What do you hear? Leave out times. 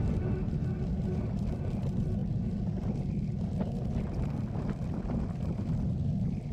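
Strong wind buffeting a GoPro's microphone on a moving bicycle: a steady, low rumble.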